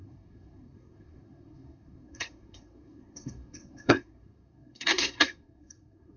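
Hard plastic clicks from handling a Dark Skys DS-1 home planetarium projector and its black plastic disc holder as the holder is slotted into the side of the unit. There are a few scattered clicks, a sharp click about three and a half seconds in, then a quick cluster of clicks around five seconds.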